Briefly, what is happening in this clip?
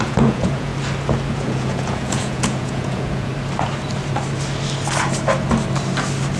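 A paper notebook handled on a wooden table: scattered taps and knocks as it is moved.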